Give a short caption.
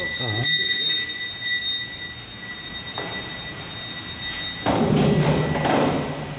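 Steady rushing rumble of the boat lift's water-powered winding machinery.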